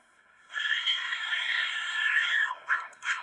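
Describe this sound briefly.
A cat meowing in long, drawn-out calls while being brushed with a grooming comb.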